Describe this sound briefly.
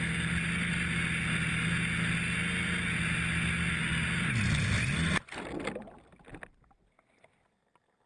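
Quadcopter's electric motors and propellers whirring steadily, heard from the camera on the craft.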